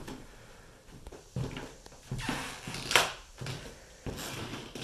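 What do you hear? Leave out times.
Footsteps on a hardwood floor and handling noise from a handheld phone carried through rooms: irregular soft thuds and knocks.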